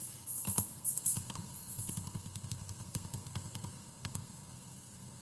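Typing on a computer keyboard: a run of quick, irregular key clicks for about five seconds, then it goes quiet near the end.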